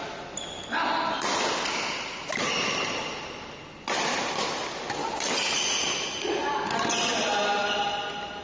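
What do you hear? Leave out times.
Badminton rackets striking a shuttlecock in a doubles rally, heard as short sharp hits at irregular intervals, with players' voices in between.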